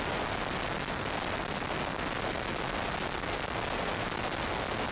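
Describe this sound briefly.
Loud, steady wind rush over the microphone of a camera on a Honda Deauville NT650V motorcycle travelling at motorway speed, with no engine note standing out from the noise.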